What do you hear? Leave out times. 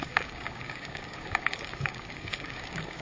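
Underwater reef ambience: a faint, steady hiss with scattered sharp clicks and crackles.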